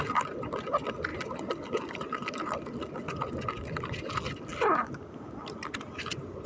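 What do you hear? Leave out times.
Water splashing and lapping against a small outrigger boat as it is paddled, with scattered knocks against the hull.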